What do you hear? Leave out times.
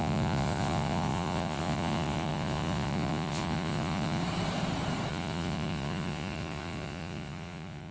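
Krone Big X 700 forage harvester running under load while chopping maize: a steady, dense engine drone with the rush of the chopper and crop flow.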